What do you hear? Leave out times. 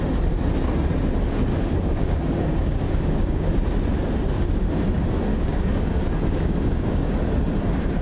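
Freight train cars rolling past, a steady rumble of wheels on rail with faint scattered clicks.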